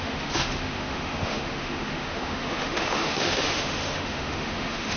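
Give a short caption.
Cardboard shipping box being handled and opened by hand.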